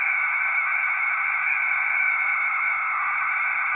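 QO-100 satellite narrowband beacon received on an RTL-SDR through a Sky dish's Visiblewave LNB, played as a steady tone over receiver hiss. The beacon's note shifts as the cheap LNB drifts off frequency; it should be rock steady.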